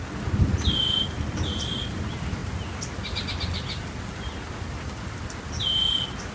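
Birds calling: a short clear note given three times and a quick run of about five chips in the middle, over a low steady rumble that swells about half a second in.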